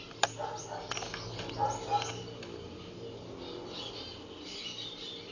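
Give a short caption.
Caged zebra finches calling: short high chirps in scattered bursts.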